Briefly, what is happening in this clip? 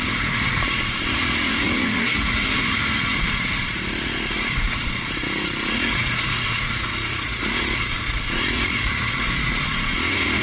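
Off-road motorcycle engine heard from on board the bike, running along a trail with repeated short bursts of throttle where the pitch rises, about five in all.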